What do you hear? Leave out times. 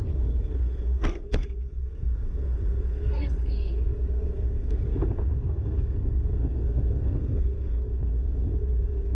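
Steady low rumble of wind buffeting a handlebar-mounted camera while the bike is ridden, with a constant mid-pitched hum underneath.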